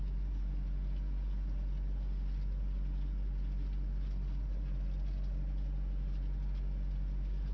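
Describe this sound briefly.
Massey Ferguson 390 tractor's diesel engine running steadily under load while pulling disc harrows, with the scraping rattle of the steel discs cutting through ploughed soil.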